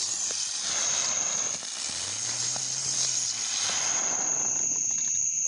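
Vintage firework burning on the ground, spraying sparks with a steady hiss that stops about four seconds in. Crickets chirp steadily throughout.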